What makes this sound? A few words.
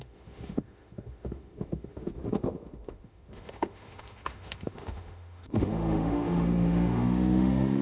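power tool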